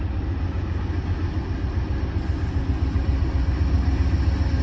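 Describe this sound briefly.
Amtrak passenger train led by a GE P42DC diesel locomotive approaching at low speed: a deep engine rumble that grows steadily louder.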